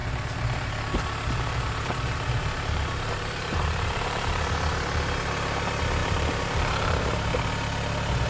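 2024 Toyota Tacoma pickup idling steadily, a low, even engine hum.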